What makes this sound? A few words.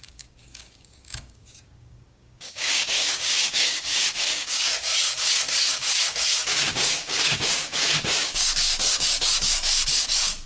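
sanding block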